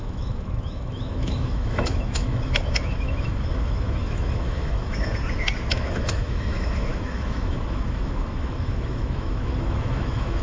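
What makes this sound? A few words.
wind noise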